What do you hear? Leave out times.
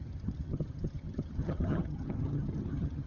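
Handling noise from a camera being moved about in a small boat.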